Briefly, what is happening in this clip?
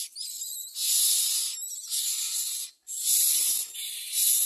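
Common myna nestlings begging.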